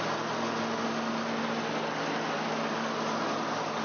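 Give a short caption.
Riding lawn mower engine running steadily while mowing.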